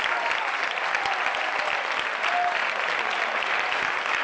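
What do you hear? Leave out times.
Audience applauding steadily, with a few faint voices calling out now and then.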